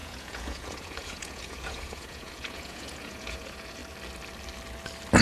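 Sukiyaki simmering faintly in a cast iron skillet just turned down to low heat, a soft sizzle with small pops. A brief louder noise comes right at the end.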